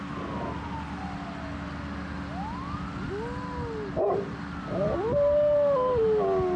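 A dog howling in long sliding calls that rise and fall in pitch. There is a short sharp yelp about four seconds in, then a louder howl that starts high and slides down.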